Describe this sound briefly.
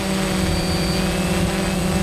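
DJI Phantom quadcopter's motors and propellers humming, heard from the camera on board.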